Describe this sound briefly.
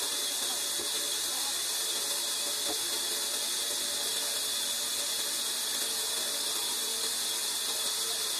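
Large vertical bandsaw running and ripping a log lengthwise, a constant loud hiss of the blade cutting wood over a steady machine hum.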